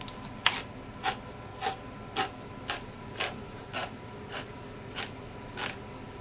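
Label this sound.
can opener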